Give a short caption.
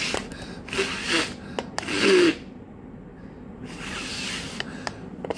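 Hands rubbing a small soft plastic color-changing toy to warm it: a series of soft hissing strokes.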